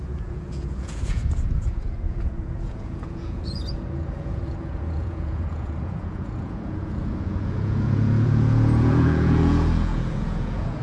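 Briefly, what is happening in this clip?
Motor vehicles passing on a street under a steady low traffic rumble, two passes swelling and fading.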